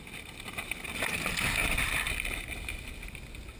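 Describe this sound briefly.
A mountain bike rolling past over loose rocky ground, tyres crunching on stones.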